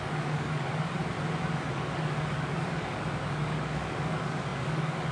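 Steady background hum and hiss, with no distinct events.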